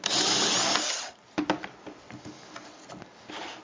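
Cordless drill/driver running for about a second as it backs a wood screw out of a router template screwed to the wood. A few light clicks and handling knocks follow.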